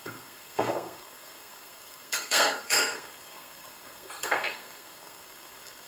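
Metal spoon clinking against a small stainless-steel cup as a spoonful of lard is knocked off into it: a handful of sharp clinks, the loudest pair about two and a half seconds in, and a last cluster near five seconds.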